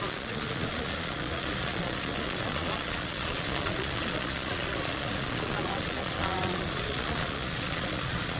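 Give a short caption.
Steady rushing and splashing of fountain water jets falling into a pool, with a low rumble from wind on the microphone.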